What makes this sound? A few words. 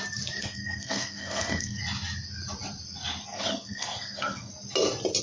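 pots and pans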